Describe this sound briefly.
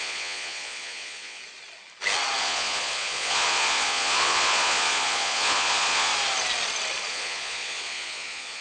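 Corded electric hand drill running at full speed into a small terracotta piece, with its pitch repeatedly falling and jumping back up. A few light handling clicks come first.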